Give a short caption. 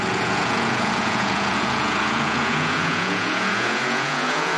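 Super modified pulling tractor with several supercharged engines running hard under load through a pull.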